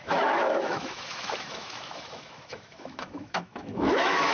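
Humpback whale breathing out at the surface beside the boat: two loud whooshing blows, one about half a second in and one near the end, the second with a tone in it.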